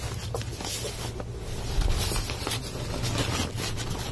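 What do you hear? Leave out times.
Rustling and crinkling of a black nylon tripod carry bag being handled, its drawstring loosened and the bag pulled along the folded tripod, with scattered sharp knocks and scrapes.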